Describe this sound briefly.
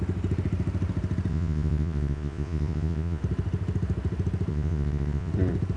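Kawasaki KLX150 D-Tracker's single-cylinder four-stroke engine idling steadily, an even fast low putter.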